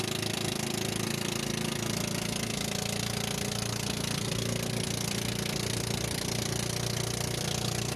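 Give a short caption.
Small engine of a motorized outrigger boat running steadily while underway.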